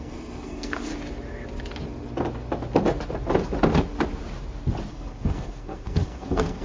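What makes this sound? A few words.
door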